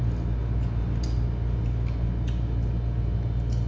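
Scattered short clicks and cracks from crab being eaten, over a steady low hum.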